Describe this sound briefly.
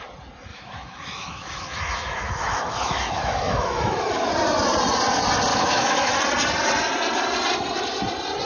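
Turbine-powered RC jet model, a Tomahawk Albatros L-39 with a JetCat 180 turbine, making a pass.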